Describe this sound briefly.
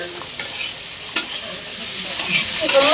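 Metal spatula stirring food frying in a wok (kadhai) on a clay stove: a soft sizzle.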